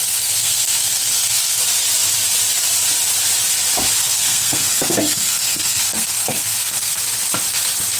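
Oil sizzling steadily in a nonstick wok as cooked basmati rice is tipped in from a bowl onto frying peas and green chilies. A few short, light knocks come from about three and a half seconds in.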